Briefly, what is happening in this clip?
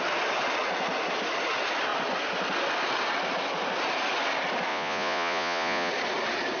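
Steam-hauled heritage train approaching and passing close by, its string of vintage passenger carriages rolling on the rails.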